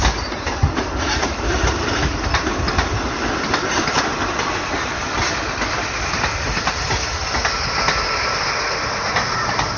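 High Speed Train passing at low speed: Mk3 coaches clicking over rail joints, then the rear Class 43 power car going by with a steady high whine. The sound fades as the train pulls away.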